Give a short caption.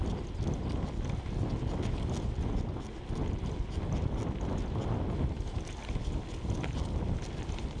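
Mountain bike riding: tyre rolling noise and bike rattle, with wind on a chest-mounted GoPro's microphone.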